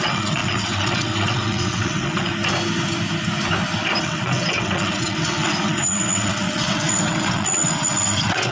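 Crawler excavator's diesel engine running steadily under load as the machine moves over a dirt mound, with scattered knocks and clanks from the tracks and body.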